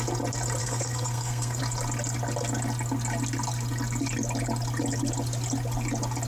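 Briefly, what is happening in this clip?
Water gurgling and trickling as an aquarium hang-on-back overflow keeps draining through its U-tube siphons after the return pump has been switched off.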